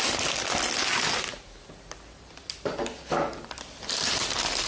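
A metallized anti-static bag crinkling and rustling as hands crumple it and work a graphics card out of it. The crinkling stops for about a second and a half in the middle and starts again near the end.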